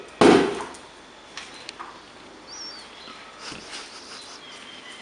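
A rubber party balloon knocked by a small dog's paw: a sharp knock right at the start and a louder hollow thump about half a second in that dies away quickly, followed by a few faint taps.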